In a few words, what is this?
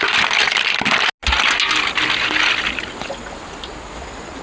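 snail shells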